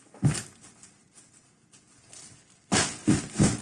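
Short knocks and scrapes of a cardboard jersey box being handled by gloved hands: one knock about half a second in, then a quick run of four near the end, with near silence between.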